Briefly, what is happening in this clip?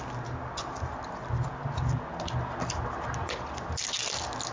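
2014-15 Upper Deck Series 1 hockey cards being flipped through by hand: quick snaps and slides of card stock, coming in short bunches.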